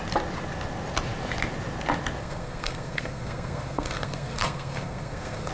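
Tarot cards being dealt and laid down on a wooden tabletop: a scattered series of light taps and card slaps, the sharpest about three-quarters of the way through.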